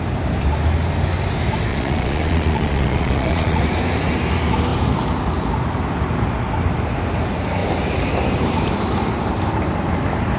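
Passing street traffic over a steady low rumble. One car's tyre and engine noise swells and fades in the first half.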